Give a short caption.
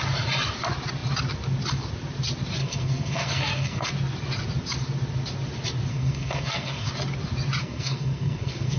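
Pages of a large hardcover photo book being turned by hand.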